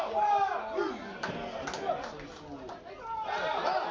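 Men's voices shouting and calling out across a football pitch during open play, with a few sharp knocks around the middle.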